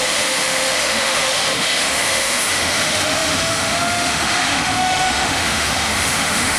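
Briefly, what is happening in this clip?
Boeing 777's twin jet engines spooling up for takeoff.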